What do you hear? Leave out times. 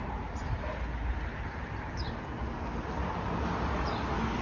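Wind blowing across the microphone: a steady rushing noise, heaviest in the low end, that slowly grows a little louder. A few faint, short, high chirps sound now and then.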